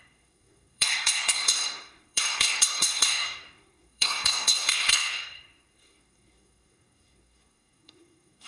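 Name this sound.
slapper on sheet metal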